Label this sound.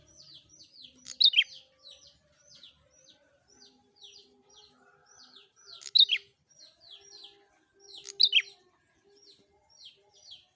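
songbird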